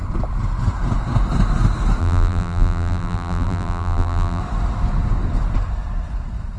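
Russian-built Srbija Voz diesel multiple unit passing close by, its engine and wheels rumbling on the rails. It grows louder as it goes past and eases off near the end.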